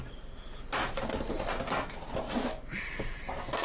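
A few light knocks and clicks of a card box being handled and set against the tabletop, about one a second, with quiet rustling between them.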